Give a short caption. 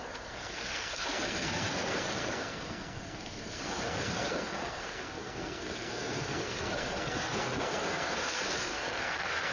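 Ocean surf.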